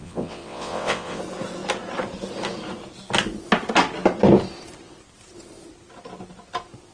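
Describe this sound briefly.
Plastic frame-spacer rakes handled and pressed into polystyrene hive boxes: irregular clicks, taps and light scraping of plastic on plastic and foam, with a few sharper knocks.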